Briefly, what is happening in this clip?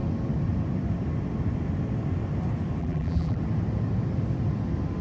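Steady jet airliner cabin noise on the approach to landing: a low rumble of engines and rushing air, with a faint steady whine from the engines.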